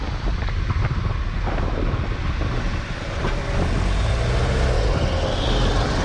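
Wind buffeting the microphone of a camera moving fast downhill: a loud, steady low rumble with a haze of rushing air and road noise.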